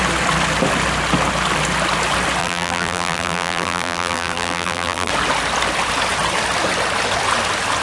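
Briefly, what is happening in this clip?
Shallow creek water running over rocks.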